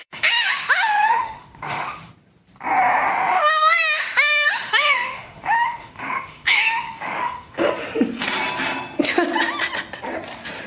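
Dogs whining and yipping in a string of short, high calls with bending pitch, one of them a quick wavering warble about four seconds in. A husky is first, then a puppy after a brief break.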